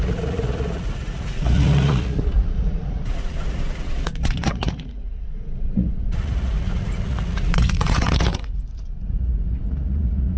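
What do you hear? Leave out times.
A car tyre rolling slowly over brittle objects such as dry pasta shells and plastic cutlery, crushing them in about seven separate bursts of cracking and crunching. A steady low rumble from the car runs underneath.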